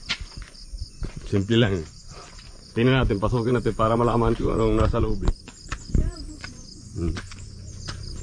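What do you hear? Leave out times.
Insects chirring steadily in the background, with footsteps on gravel-and-timber steps and a few short stretches of speech.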